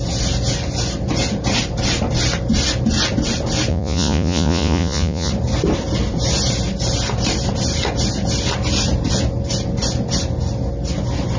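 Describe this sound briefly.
Paintbrush bristles stroking chalk-style paint onto the wooden back panel of a bookshelf: many short, quick, faint brush strokes, blending the colour in.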